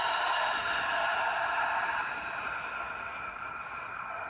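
A long, slow exhale through the mouth, a steady breathy rush that fades gradually as the lungs empty: a deliberate full cleansing breath out.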